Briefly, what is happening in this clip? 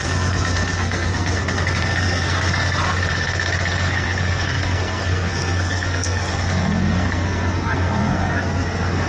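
A vehicle engine idling steadily, a low hum throughout.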